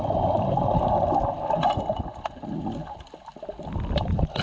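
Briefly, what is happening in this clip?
Muffled underwater sound through a camera's waterproof housing: water rushing and churning around the camera as the diver swims, rising and falling in waves, with scattered short clicks.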